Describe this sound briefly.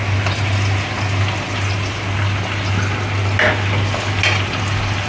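Meat, onions and green peppers sizzling steadily in a saç pan of saç kavurma, with about ten sharp clinks of a utensil against a plate and the pan as chopped tomatoes are scraped in.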